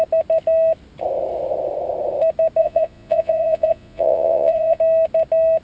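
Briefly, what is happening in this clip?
Morse code (CW) from a Yaesu FT-817D transceiver: a single steady-pitched tone keyed on and off in dots and dashes, with short patches of hiss in the same narrow pitch range between some characters.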